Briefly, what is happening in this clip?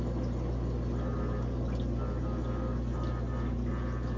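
Aquarium filter running: a steady sound of moving water over a low, even hum.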